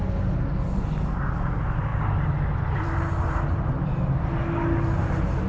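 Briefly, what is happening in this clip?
Outdoor car-show ambience: distant voices and a steady low rumble.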